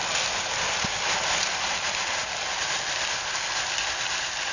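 Soy-fibre cat litter, small thin cylindrical pellets, pouring from its bag into a plastic litter tray: a steady hiss of many pellets landing.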